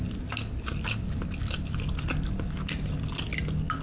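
Close-miked chewing of a mouthful of baso suki (soft meatballs and fish balls in broth) with the mouth closed: soft, wet, irregular mouth clicks and squelches.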